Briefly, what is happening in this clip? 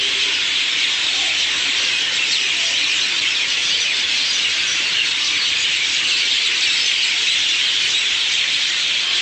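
Evening chorus of a large flock of birds in the trees, many calling at once: a dense, continuous high-pitched chatter of overlapping chirps at a steady level.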